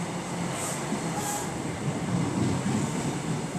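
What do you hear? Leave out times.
Great Western Railway InterCity 125 High Speed Train arriving at a platform: its Mark 3 coaches roll past with a steady rumble of wheels on the rails.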